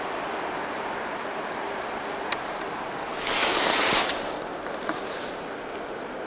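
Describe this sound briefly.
Steady rushing noise of a ride over snow, with wind buffeting the microphone.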